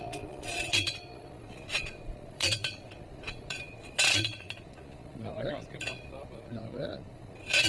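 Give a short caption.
A metal fence post being driven into the ground.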